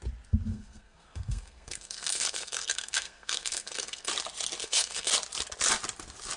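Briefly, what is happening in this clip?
The plastic wrapper of a Panini Prizm cello pack of trading cards is torn open and crinkled by hand.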